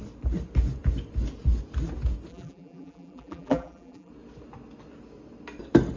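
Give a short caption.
Clicks, knocks and clatter of hard plastic and metal kitchen appliances being handled and wiped on a countertop.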